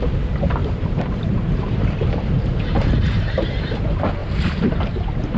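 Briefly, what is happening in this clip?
Wind buffeting the microphone in a heavy, gusting rumble, with small waves lapping and slapping irregularly against the hull of a drifting fishing boat.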